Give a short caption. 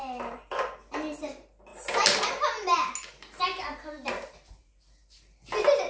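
Children's voices talking, in short phrases with brief pauses between them.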